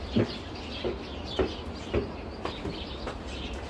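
Small birds chirping faintly, a short falling chirp about every half second.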